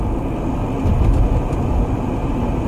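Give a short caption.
Steady low road and engine rumble of a Mercedes car driving at about 65 km/h, heard inside the cabin through a dashcam microphone.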